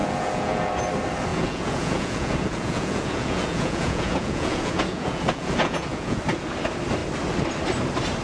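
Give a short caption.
Pennsylvania Railroad 0-6-0 steam switcher 643 under way, its steam exhaust chuffing and its wheels clicking over rail joints.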